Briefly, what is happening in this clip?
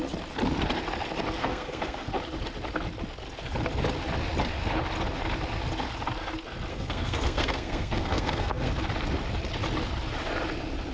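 Canyon Spectral AL 6.0 full-suspension mountain bike riding down a dusty, rocky singletrack, heard from a chest-mounted camera. The tyres roll over loose dirt and stones, and the bike rattles and knocks over the bumps. Wind rumbles on the microphone throughout.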